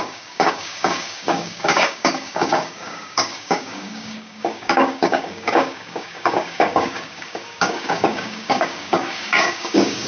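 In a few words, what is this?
stirring pan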